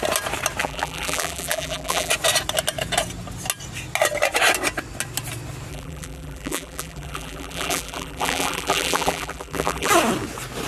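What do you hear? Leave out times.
A nylon backpack being opened and unpacked by hand: fabric rustling, with irregular clicks and scrapes of buckles and gear being pulled out.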